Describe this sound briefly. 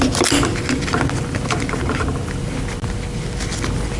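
Light clicks and handling of small screws and a T-handle hex key against the metal valve housing as the actuator's screws are started by hand.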